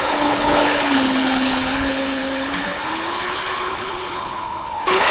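Streamline RC Thrasher jet boat's electric motor and inner jet impeller whining on 6S LiPo power, holding one pitch and then rising from about three seconds in as the boat speeds up. It gets louder near the end.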